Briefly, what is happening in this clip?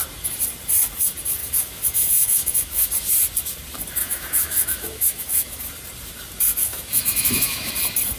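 Pen scratching on paper in many short, quick strokes, faint.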